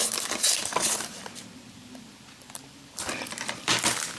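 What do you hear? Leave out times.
Crinkling, rustling plastic as a Blu-ray case is handled and turned over, in two stretches of scattered bursts with a quiet gap between.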